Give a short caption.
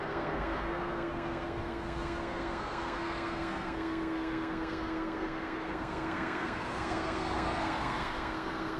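Jet airliner engines running.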